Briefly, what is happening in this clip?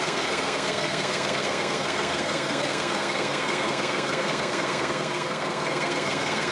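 Large engine running steadily under load.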